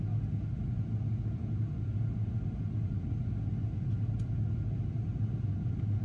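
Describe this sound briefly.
Steady low rumble of a Boeing 777-300ER airliner in flight on approach: engine and airflow noise as heard from inside the cabin, with a faint thin whine running under it.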